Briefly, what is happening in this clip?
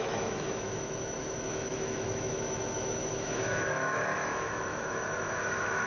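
CNC wood lathe's spindle starting up.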